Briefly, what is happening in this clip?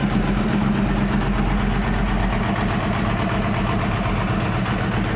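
2013 Yamaha YZF-R1's crossplane inline-four idling steadily through aftermarket Two Brothers Black Series twin exhausts.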